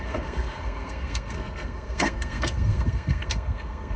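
Scattered clicks and light knocks from a Mazda 3 turbocharger and its hose being worked loose by hand, the sharpest about two seconds in, over a low steady rumble.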